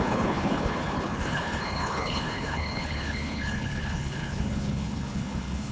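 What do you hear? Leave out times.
Alstom Citadis tram running past, its rumble fading as it moves away.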